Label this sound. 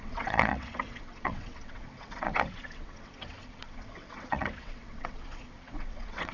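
kayak paddling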